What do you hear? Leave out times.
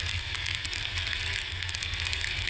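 Rain striking the GoPro Hero4 camera as a dense, irregular crackle of ticks, over a steady hiss and low rumble of wind and the Yamaha T-Max 530 scooter riding on a wet road.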